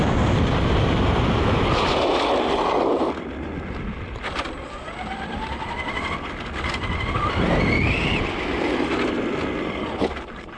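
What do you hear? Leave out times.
Traxxas RC truck driving fast on wet asphalt, heard from a camera mounted on the truck: loud rushing tyre and road noise with the motor's whine rising and falling as it speeds up and slows.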